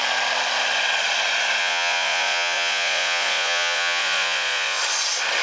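Semi tractor's diesel engine running flat out under heavy load as it drags a pulling sled, a loud, steady roar through its straight stacks. A thin high whine slowly falls in pitch during the second half.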